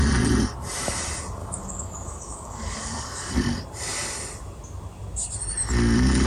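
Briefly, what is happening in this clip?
A man snoring in his sleep.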